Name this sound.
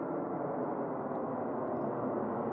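jet engine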